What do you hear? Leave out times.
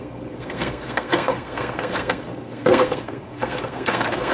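Homemade French fries frying in hot oil in a stovetop pot, a steady sizzle, under clinks and clatter of a utensil, a pot lid and a plate.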